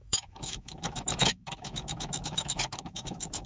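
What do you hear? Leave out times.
Ratchet wrench clicking in quick runs as a 13 mm brake caliper bolt is backed out, with brief pauses between runs.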